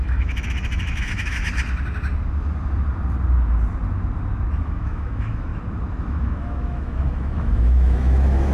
10 magpies in a tree